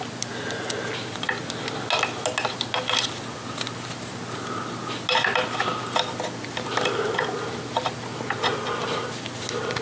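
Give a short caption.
Small metal parts of a Singer 15-91 sewing machine's bobbin winder clicking and tapping as they are handled and fitted onto the machine head, partly with a screwdriver: scattered light clicks throughout.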